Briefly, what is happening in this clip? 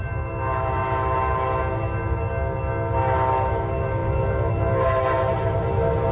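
Horn of an approaching Amtrak passenger train's locomotive, sounding in a series of long blasts that grow louder as the train nears, over the train's low rumble.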